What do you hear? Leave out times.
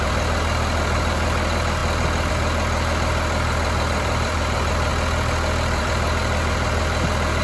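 2003 Cummins ISC 8.3-litre inline-six diesel idling steadily.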